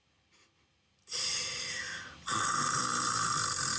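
After about a second of near silence, a woman draws an audible breath in, then lets out a long, louder sigh.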